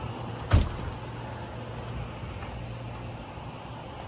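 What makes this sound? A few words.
door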